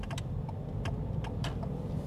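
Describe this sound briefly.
Emergency vehicle siren heard from inside a car over its steady engine and tyre noise.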